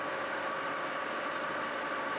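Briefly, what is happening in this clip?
Vertical milling machine's face-milling cutter turning at 700 rpm and taking a 0.05 mm roughing cut across a Hyundai D4CB diesel cylinder head's deck.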